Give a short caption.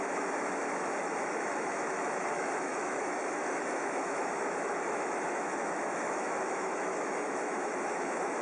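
Ship's engine room with its GMT-Sulzer marine diesel engines running: a loud, steady mechanical noise that does not change.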